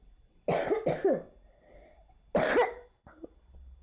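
A person coughing three times: two coughs close together about a second in, then a third about a second and a half later.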